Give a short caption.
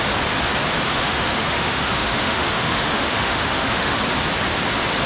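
Steady rush of water from a waterfall and a mountain stream tumbling over boulders.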